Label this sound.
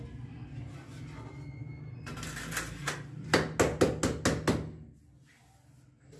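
tile tapping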